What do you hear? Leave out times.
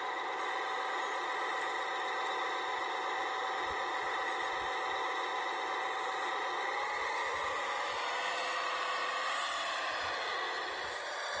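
Electric motors and gearboxes of radio-controlled scale construction machines whining steadily, the pitch dipping and rising a couple of times as the machines change speed, with scattered low thuds underneath.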